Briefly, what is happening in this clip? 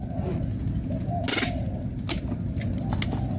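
Packing tape being pulled off a handheld dispenser and pressed onto a cardboard box: several short ripping screeches.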